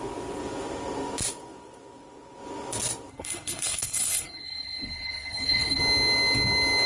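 A small gasless MIG welder's steady hum ends in a sharp click. After a short pause the arc strikes in a couple of short, crackling sputters. Then a continuous high-pitched alarm tone sets in as the 4000 W modified-sine inverter trips out under the welding load.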